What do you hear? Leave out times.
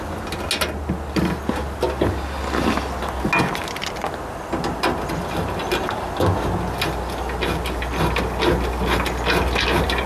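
Ratchet wrench clicking in short, irregular runs as bolts are worked into the new radiator's mounting holes.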